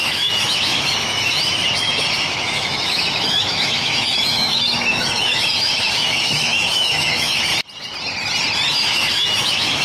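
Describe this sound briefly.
A dense chorus of many birds calling at once, a continuous busy chatter of short, high calls.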